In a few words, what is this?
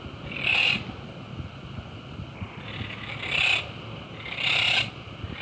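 parakeet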